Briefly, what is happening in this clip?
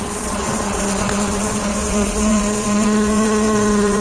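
A bee buzzing in flight close to the microphone.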